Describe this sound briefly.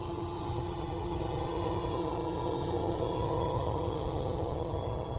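T-Rex 450 electric RC helicopter in flight, its Scorpion brushless motor and rotors making a steady, humming whine whose pitch drifts slightly as it flies by.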